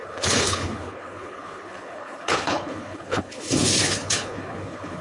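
Soya chunks tipped from a plate into a stainless steel bowl: three short knocking clatters, about half a second in, near two and a half seconds in, and a longer, loudest one about three and a half seconds in.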